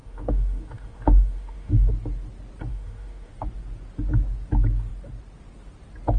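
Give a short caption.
Water slapping and sloshing against a kayak hull, with irregular low knocks and sharp clicks from handling on board.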